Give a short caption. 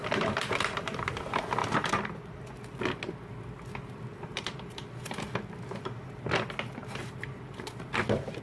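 Hands handling a photobook and its clear plastic bag.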